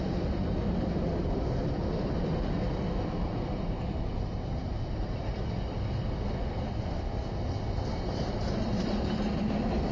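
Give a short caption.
Container freight train wagons rolling past on the near track, a steady rumble of wheels on rail.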